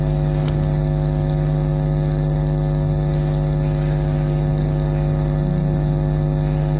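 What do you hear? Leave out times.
Steady electrical mains hum from the amplified sound system, a buzz with many evenly spaced overtones.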